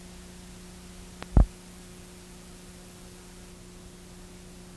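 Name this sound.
electrical hum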